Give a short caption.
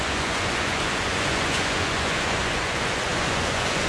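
Steady outdoor rushing noise with no distinct source, like wind or distant surf.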